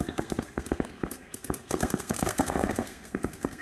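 Paintball markers firing in rapid strings, about ten shots a second.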